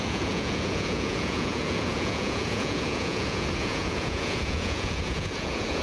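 Ocean surf breaking and washing over the shallows, a steady rushing noise, with wind rumbling on the microphone.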